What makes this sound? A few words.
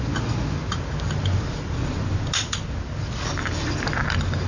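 starter motor parts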